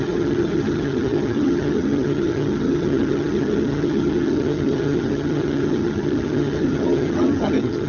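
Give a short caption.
Aircraft cabin noise while the plane rolls along the runway: a loud, steady low rumble of engines and wheels heard from inside.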